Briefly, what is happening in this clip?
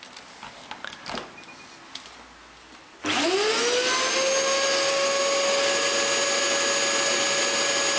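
A few faint clicks.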